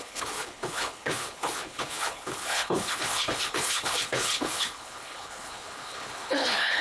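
Quick rubbing or brushing strokes of a hand-held tool against the trailer's interior wall, about four a second, stopping about five seconds in. A louder rustling sound follows near the end.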